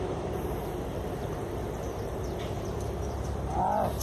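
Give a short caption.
Marine Sports Lubina GTS baitcasting reel cranked steadily while a hooked traíra is reeled in, its gears whirring with a pitch that wavers as the handle speed changes, over a low rumble.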